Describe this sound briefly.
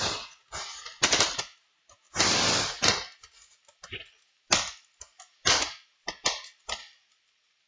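Irregular sharp clicks and short scraping rustles of small hard parts and tools being handled on a laptop repair bench, with silent gaps between them.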